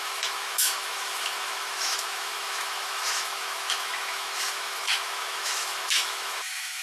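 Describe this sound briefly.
Irregular sharp knocks and clicks of small plywood blocks and one-handed bar clamps being handled and set down on a wooden workbench.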